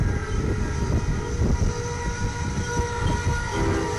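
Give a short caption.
Loaded coal hopper cars of a freight train rolling past close by: a loud steady rumble of steel wheels on the rails with continual clacking. Thin, steady high-pitched tones come and go over it.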